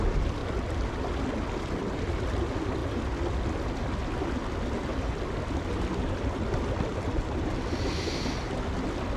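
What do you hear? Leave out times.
Steady rushing of a stream flowing, an even wash of water noise.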